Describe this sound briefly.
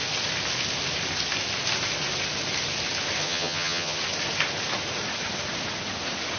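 Heavy rain falling on a roof, a dense, steady hiss of drops.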